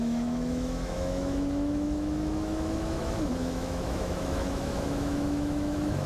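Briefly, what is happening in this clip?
BMW M2's turbocharged N55 inline-six, running an MHD Stage 2+ tune with a catless downpipe, heard from the cabin on a full-throttle pull.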